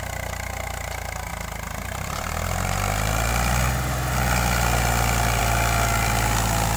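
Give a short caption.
Eicher 485 tractor's three-cylinder diesel engine running under load as it pulls a loaded trailer through loose, dug-up soil.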